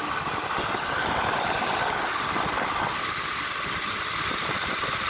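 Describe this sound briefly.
Steady engine and road noise from vehicles moving at highway speed, with a Swaraj 855 tractor pulling a loaded trolley close alongside. A few slow rises and falls in pitch.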